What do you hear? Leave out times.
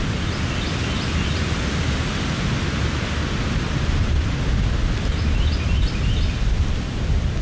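Steady rushing wind noise on the camera microphone, with a restless low rumble.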